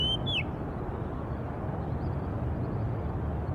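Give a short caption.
Oriental magpie-robin singing.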